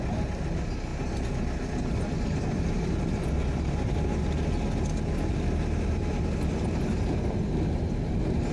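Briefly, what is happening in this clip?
Steady low engine and road noise of a moving vehicle.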